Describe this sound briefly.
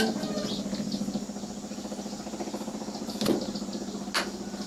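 Marker pen writing on a whiteboard.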